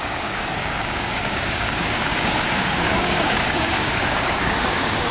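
Decorative fountain with several water jets arcing into a basin, splashing steadily, growing gradually louder.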